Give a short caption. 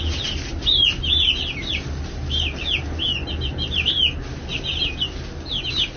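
A small flock of young chickens peeping.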